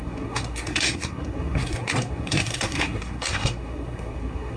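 Light, irregular clicks and crackles of a plastic pry tool working under a cracked smartphone screen as the shattered glass panel is pried up from the phone's frame.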